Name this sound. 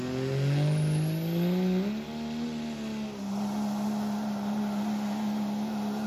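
pickup truck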